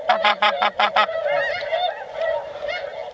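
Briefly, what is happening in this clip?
Snow geese calling in a dense, continuous chorus of many overlapping honks.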